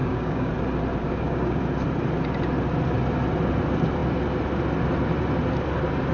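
Steady engine and road noise heard from inside the cab of a Renault Kangoo van driving at road speed.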